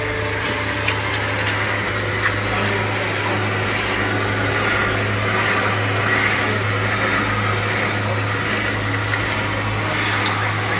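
A steady low machine hum under an even hiss, with a few faint clicks and one sharp click about two seconds in.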